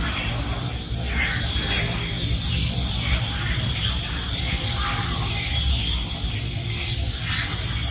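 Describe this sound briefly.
Small birds chirping.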